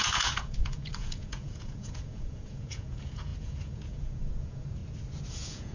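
Plastic clacking of a non-magnetic QiYi 2x2 speed cube being turned quickly for about half a second, then faint scattered clicks as the cube is handled and set down.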